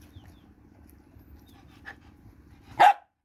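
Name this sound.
dog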